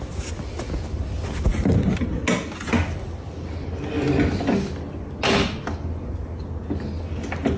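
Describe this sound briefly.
Knocks and clicks from handling hard objects on a desk.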